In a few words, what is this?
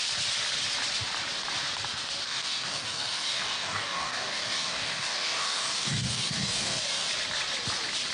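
applause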